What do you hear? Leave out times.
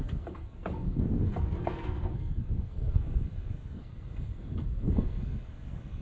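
Wind buffeting the microphone in uneven gusts, with a few light clicks and knocks scattered through it.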